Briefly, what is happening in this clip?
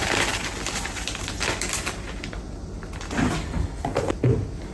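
Pink plastic freezer storage containers handled on a countertop. Lids are pressed and clicked shut and the boxes knock as they are set down, at an irregular pace, with stretches of rustling in between.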